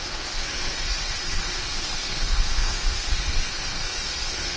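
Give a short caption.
Steady low hiss of room tone with a faint hum and a few soft low rumbles; no distinct event stands out.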